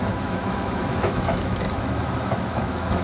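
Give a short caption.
Cab sound of a ČD class 854 diesel railcar on the move, its diesel engine giving a low drone that swells and fades several times, with wheels clicking over the station pointwork.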